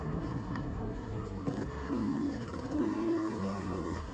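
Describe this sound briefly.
1986 Honda CR500's two-stroke single-cylinder engine under hard riding.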